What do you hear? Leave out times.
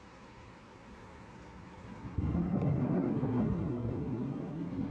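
Thunder.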